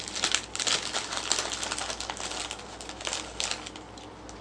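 Taffel sour cream potato chips and their bag crinkling and crunching up close as the chips are eaten: a steady run of small crackles that thins out near the end.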